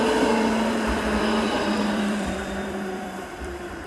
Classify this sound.
Sound effects > Vehicles